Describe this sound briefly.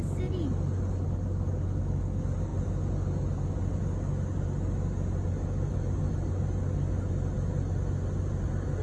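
Steady loud cabin noise of an airliner in flight: a low hum under an even rushing sound that does not change.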